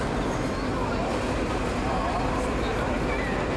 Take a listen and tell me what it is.
Soundscapes > Urban
Busy Railway Station - London
Busy railway station main area. Recorded in a national rail station in London. Featuring voices, ambient engines, slight wind, beeps from TFL card readers, people walking by.
London, field-recording, station, people, city, train, ambience, busy